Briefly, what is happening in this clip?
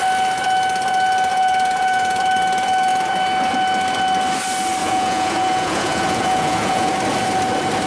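Railway level-crossing warning signal sounding without a break in a steady tone.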